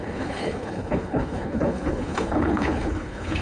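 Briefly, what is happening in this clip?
Train carriage running along the track with a steady low rumble.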